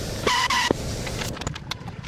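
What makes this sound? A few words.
angle grinder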